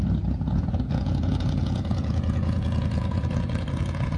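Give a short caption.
A classic early-1960s Chevrolet's engine running with a deep, steady rumble as the car pulls away at low speed.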